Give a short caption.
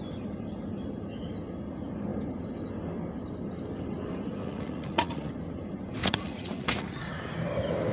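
A car engine idling with a steady low hum.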